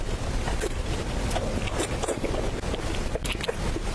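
Close-miked chewing and wet mouth sounds of someone eating fatty pork belly, with short smacks and clicks, over a steady low rumble.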